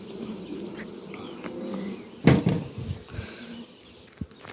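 Honeybees buzzing around an open hive, a low steady hum, with a sharp knock about halfway through and a smaller click near the end.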